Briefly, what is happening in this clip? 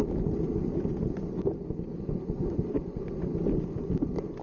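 Wind buffeting the microphone of a camera on a moving mountain bike, with frequent small knocks and rattles from the bike riding over rough trail.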